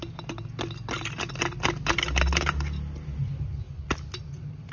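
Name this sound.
ice cubes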